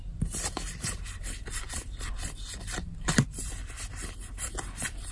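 Cardfight!! Vanguard trading cards being slid and flicked past one another in the hands, an irregular run of soft rubbing, scraping and small clicks.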